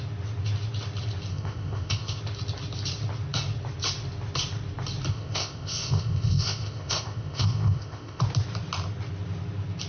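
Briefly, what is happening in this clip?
Scattered light clicks and clatter.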